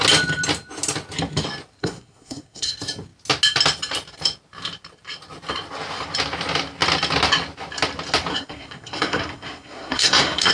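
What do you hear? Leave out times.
Steel mainspring from a Cecilian two-spring gramophone motor being handled against its metal spring barrel.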